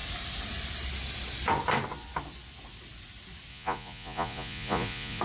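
Butter sizzling in a hot pan on a wood-burning stove, the hiss dropping after about two seconds. A cluster of sharp knocks about two seconds in is the loudest sound, followed by a few scattered lighter clicks of utensils and containers.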